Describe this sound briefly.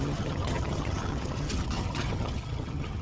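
Merida One-Sixty mountain bike descending a dirt downhill trail: knobbly tyres rolling over dirt and roots, with the chain and frame rattling and sharp clatters over bumps now and then. Heavy wind rumble on the chest-mounted camera's microphone runs under it all.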